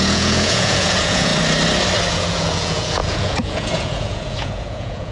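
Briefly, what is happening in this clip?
Engine of a homemade three-wheeled all-terrain motorcycle approaching, passing close by and fading away.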